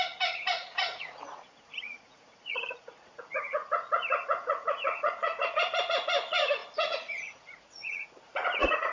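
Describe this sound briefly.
Common gallinule calling.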